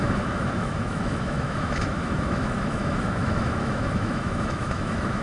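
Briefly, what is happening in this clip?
Wind rushing over the microphone and tyre noise on a bicycle speeding downhill on asphalt, a steady rush throughout.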